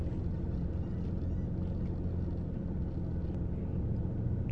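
Steady low hum inside a parked car.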